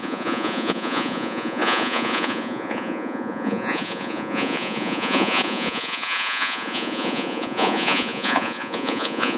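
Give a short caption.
Rabbits crunching feed pellets close up: irregular small cracks and crunches.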